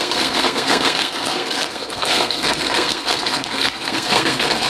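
A plastic bag of oyster mushroom grain spawn being squeezed and kneaded by hand: a steady dense crackling and crinkling of plastic and colonised grain. The mycelium-bound block is being broken apart into loose single grains ready for inoculation.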